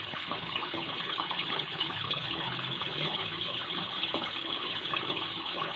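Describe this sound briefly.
Aquarium water rushing and bubbling steadily, the sound of a tank's filter outflow and aeration heard close to the glass.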